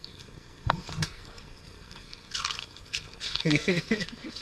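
A dog biting and crunching a fried snack, with two sharp crunches about a second in. A person's voice comes in near the end.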